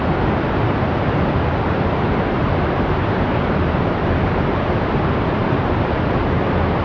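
Small mountain stream rushing and splashing over rocks in a steady, unbroken flow.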